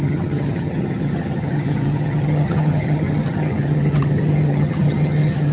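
An engine running steadily: a low rumble with a constant low hum.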